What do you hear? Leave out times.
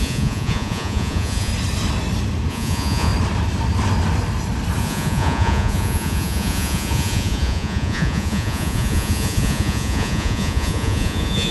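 Double-stack intermodal container well cars of a freight train rolling past: a steady low rumble of steel wheels on the rails.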